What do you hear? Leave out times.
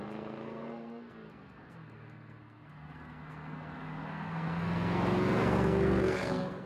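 Ford Mustang GT's 4.6-litre three-valve V8 through a stainless-steel muffler-delete axle-back exhaust.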